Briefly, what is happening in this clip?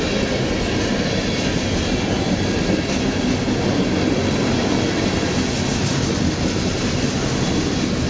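Freight train cars rolling past on the rails, a steady, even noise throughout.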